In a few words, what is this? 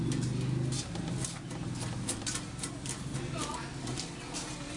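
fan guard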